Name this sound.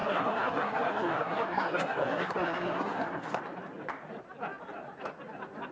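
audience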